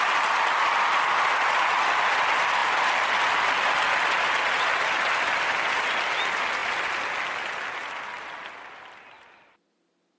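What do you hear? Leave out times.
Recorded audience applause played as a segment bumper.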